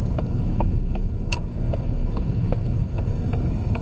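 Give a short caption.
Steady low rumble of engine and road noise inside a moving car.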